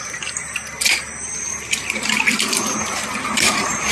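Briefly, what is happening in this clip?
Scattered sharp clicks and crackles at irregular intervals.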